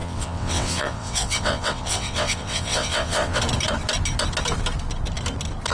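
Irregular light metallic clicks and clinks, a few a second, from a 22 mm wrench turning and re-seating on the nut of a needle-bearing extractor. The nut is being tightened to draw the CV axle needle bearing out of a Toyota 7.5-inch clamshell front differential.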